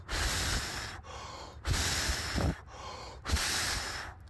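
A person blowing hard on a campfire's dying embers to revive it: three long, rushing breaths of about a second each, a little over a second and a half apart.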